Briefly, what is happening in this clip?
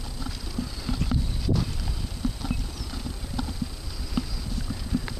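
Wind buffeting the camera microphone, a low rumble with irregular thumps and knocks.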